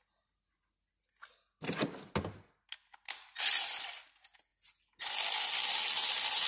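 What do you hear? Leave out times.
Milwaukee cordless electric ratchet running as it drives in the ignition coil's hold-down bolt.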